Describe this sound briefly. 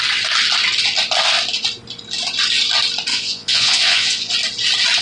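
A small clear plastic packet crinkling and crackling as it is handled and opened by hand.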